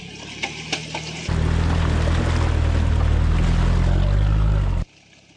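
Off-road vehicle engine revving hard under load while driving through mud and water, with splashing and spraying. The engine gets much louder about one and a half seconds in, then everything stops abruptly, followed by a single sharp click near the end.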